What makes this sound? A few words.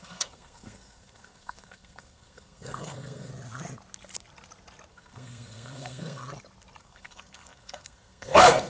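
dog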